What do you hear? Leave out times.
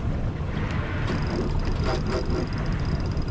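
Honda 150 outboard motor running steadily at low speed as a low, even hum, with wind and water noise and a few light knocks.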